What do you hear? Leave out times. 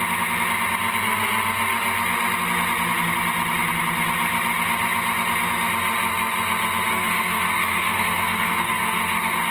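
Quadcopter's electric motors and propellers whining steadily as heard from its onboard camera, the pitch wavering up and down as the throttle changes.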